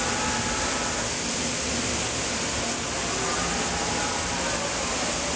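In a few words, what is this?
machinery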